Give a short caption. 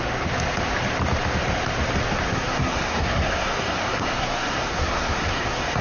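Typing on a computer keyboard: irregular key clicks over a steady background hiss.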